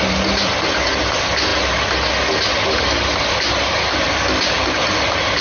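Chunks of meat simmering and sizzling in their juices in a pot, a steady hiss, with a sharp tick about once a second.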